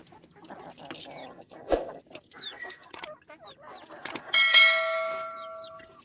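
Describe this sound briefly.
A flock of Kadaknath chickens clucking and chirping with many short calls, over a few sharp taps.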